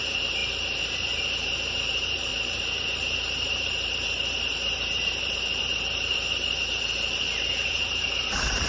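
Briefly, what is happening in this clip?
Forest insects droning a steady high-pitched note over a low, even rumble.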